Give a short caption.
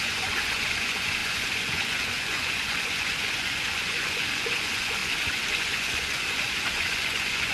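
Small creek waterfall trickling over a stone ledge into a pool: a steady splashing hiss of falling water, with a few faint ticks now and then.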